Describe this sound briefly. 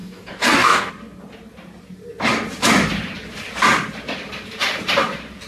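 Plastic wrapping crinkling in about six short bursts as a coil of white PEX underfloor-heating pipe is handled and bagged, with dull knocks of the coil against the floor.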